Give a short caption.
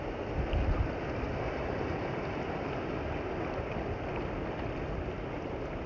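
Small waves washing in over wet sand at the water's edge, a steady surf hiss.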